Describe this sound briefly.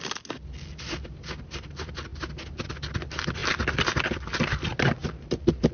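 Hands squeezing and pressing slime, some of it mixed with beads.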